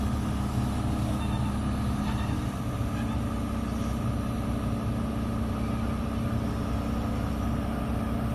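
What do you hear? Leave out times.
Truck-mounted crane's engine running steadily, powering the boom as it lifts a wall panel. It makes a continuous hum whose pitch shifts a little now and then.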